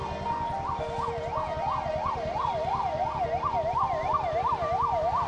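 Ambulance siren in a fast rising-and-falling yelp, about three sweeps a second, over the rumble of vehicle engines and road noise.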